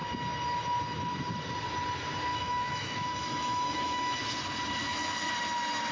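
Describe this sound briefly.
Airbus A320neo's CFM LEAP-1A turbofans at takeoff power as the jet accelerates down the runway past the listener.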